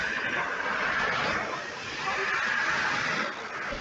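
A man's voice coming through a video call, garbled and buried in hiss so that the words cannot be made out, swelling and fading in strength.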